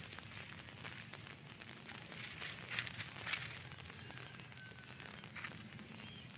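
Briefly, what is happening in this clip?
Steady, high-pitched chorus of insects buzzing without a break.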